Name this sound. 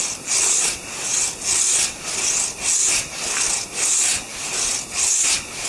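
hand saw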